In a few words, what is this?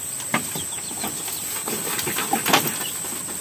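goat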